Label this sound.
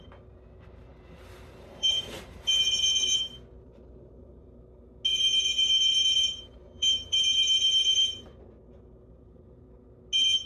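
electric unicycle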